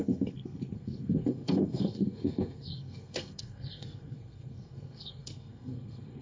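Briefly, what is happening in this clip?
Plastic clicks and knocks of an HP 17A toner cartridge being handled and its halves pressed together.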